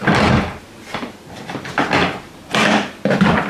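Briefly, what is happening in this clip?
Plastic parts of a shop vacuum being handled.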